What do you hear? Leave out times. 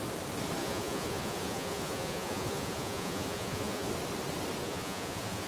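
Mountain stream rushing over rocks and small waterfalls, a steady rush of water.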